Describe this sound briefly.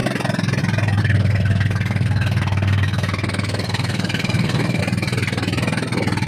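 Small wooden fishing boat's engine running steadily under way, with water rushing and splashing along the hull.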